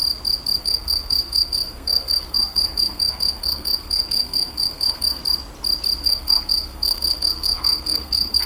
LHoumeau, France - Locust
Locust singing in the grass, along a WW2 abandoned bunker.